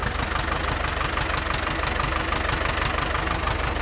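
Farm tractor's diesel engine idling steadily, heard close up from the driver's seat.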